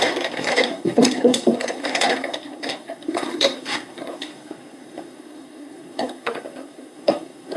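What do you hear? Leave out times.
Electrical wires being handled and bent into place at a metal breaker panel.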